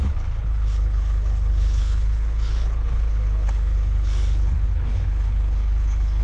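Bucket truck's engine running steadily, a low rumble, with several short hisses over it.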